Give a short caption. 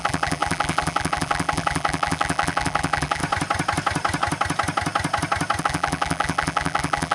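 Engine sound of a radio-controlled miniature hand tractor.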